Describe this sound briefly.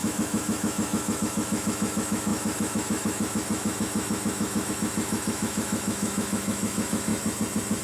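Samsung WF80 front-loading washing machine in its spin stage.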